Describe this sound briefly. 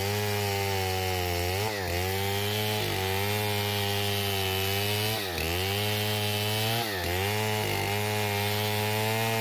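Stihl 070 chainsaw's large two-stroke engine running at high speed while ripping lengthwise along a pine log.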